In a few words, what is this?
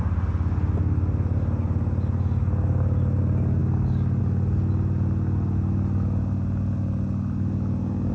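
engine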